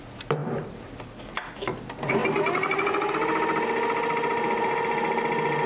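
Mini lathe: a few sharp metal clicks as the three-jaw chuck is tightened with its key, then about two seconds in the motor starts and the spindle spins up to a steady running whine.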